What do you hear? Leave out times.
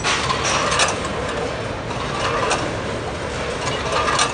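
Multihead weigher running on candy.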